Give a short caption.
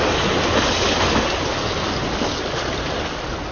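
Small waves washing and splashing against the rocks of a jetty, with wind rumbling on the microphone.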